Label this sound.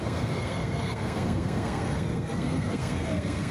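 jet engine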